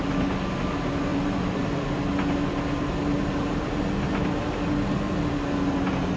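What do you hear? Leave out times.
Class 172 Turbostar diesel multiple unit running: a steady diesel engine drone with rail rumble. Its pitch sags slightly late on.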